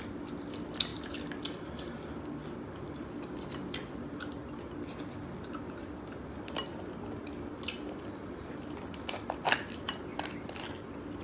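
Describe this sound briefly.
Sauce-coated blue crab being cracked and pulled apart by hand, with chewing: scattered sharp cracks and clicks, some in quick clusters, over a steady low hum.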